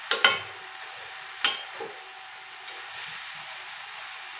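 A spatula stirring chopped leafy greens in a stainless steel kadhai, clinking and scraping against the pan four times in the first two seconds, over a faint steady sizzle from the pan.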